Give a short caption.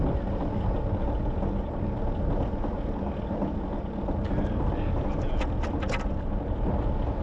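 Wind rushing over the microphone of a camera on a moving bicycle: a loud, steady low rumble, with a few short clicks or knocks from the ride.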